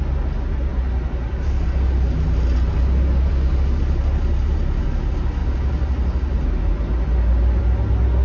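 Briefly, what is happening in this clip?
Inside the cabin of a Denning Phoenix low-floor bus with a Caterpillar diesel engine under way: a deep, steady engine drone with road noise.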